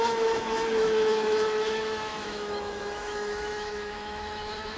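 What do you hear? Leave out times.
Proboat Supersonicwake 48 RC boat running at full throttle.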